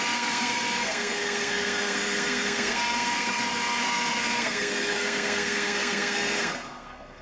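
Atlas 80V brushless cordless leaf blower running on its low setting as turbo is pressed, a steady rush of air with a motor whine. The whine steps up in pitch while turbo is held and drops back twice, about a second in and again about four and a half seconds in. The blower shuts off about six and a half seconds in.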